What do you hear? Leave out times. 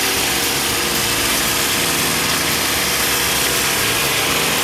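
Kubota B2601 compact tractor's three-cylinder diesel engine running steadily as the tractor drives its front loader into a pile of wood chips.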